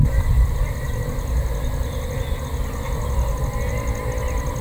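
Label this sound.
wind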